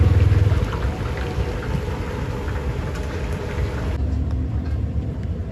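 Hot oil sizzling in a deep fryer, a fine steady crackle over a low rumble. About three and a half seconds in, the crackle suddenly becomes much fainter.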